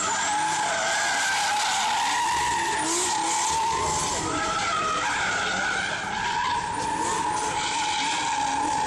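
Drift cars sliding sideways, their tyres squealing in long, wavering squeals, with engines revving underneath in short rising bursts.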